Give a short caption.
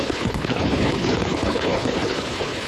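Fireworks display.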